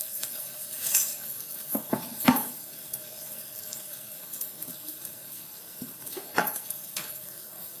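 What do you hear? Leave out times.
Ginger-garlic paste sizzling as it hits hot oil and fried onions in a pressure cooker.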